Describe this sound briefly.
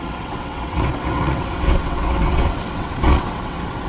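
Dump truck's engine running steadily while its raised bed tips out a load of black soil.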